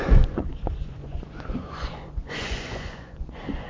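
A man breathing heavily, with a few loud exhales and a long sigh about two seconds in: the dismayed breathing of an angler who has just had a big bass break off.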